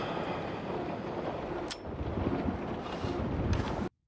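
A loud, steady rushing noise with a single sharp click about two seconds in.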